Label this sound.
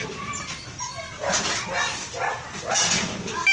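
cat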